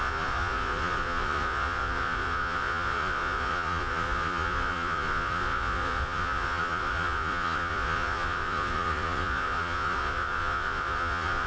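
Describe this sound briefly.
Motorcycle cruising at a steady speed: the engine holds one even note under a loud, constant rush of wind over the helmet-mounted microphone.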